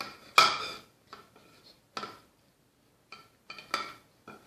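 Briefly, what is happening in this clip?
A dog brush being batted, mouthed and pushed about by a puppy, clattering and scraping on a tile floor in irregular knocks.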